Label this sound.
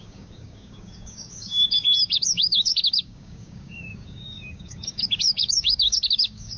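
warbler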